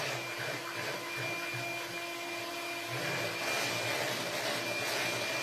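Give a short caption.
Electric hand mixer running steadily, its whisk beaters whipping eggs and sugar in a plastic bowl.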